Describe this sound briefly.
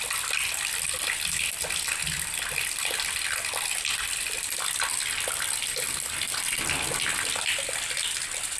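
A steady stream of water splashing into a full plastic basin, a continuous pouring hiss dotted with small irregular splashes, amid rain.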